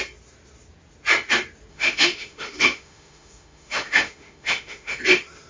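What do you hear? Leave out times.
A man's short, sharp exhalations, hissed out in quick clusters of two to five, one with each strike as he shadowboxes with a knife.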